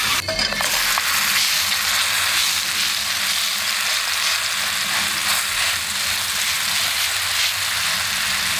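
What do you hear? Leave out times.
Thick steak searing in a black iron skillet over a wood fire, a steady sizzling hiss.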